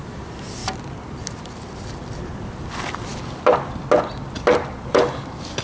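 Four sharp hammer blows about half a second apart, driving a wooden stake into the ground.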